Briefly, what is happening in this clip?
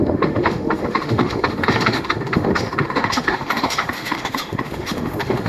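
Horse-drawn manure spreader at work behind a pair of draft horses.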